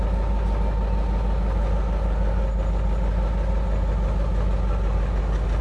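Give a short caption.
Diesel locomotive's engine running with a loud, steady low drone as it slowly hauls a long container freight train past.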